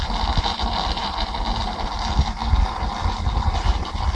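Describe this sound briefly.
Steady running noise of an aquarium pump with water bubbling and splashing, over an irregular low rumble.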